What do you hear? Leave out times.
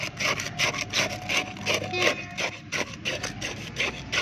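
Tamping rod rodding fresh concrete in a steel test-cylinder mould: scattered knocks and scrapes.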